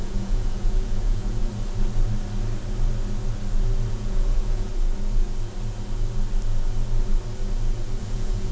microphones in the (abandoned) well